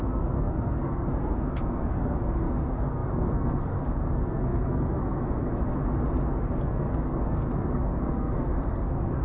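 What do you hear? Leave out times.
Cabin noise of a Boeing 737 MAX 9 in flight, heard from a window seat beside its CFM LEAP-1B engine: a steady rumble with a hum of engine tones under rushing air.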